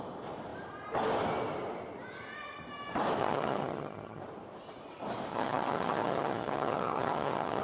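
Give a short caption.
Sudden heavy thuds of wrestlers hitting the ring mat.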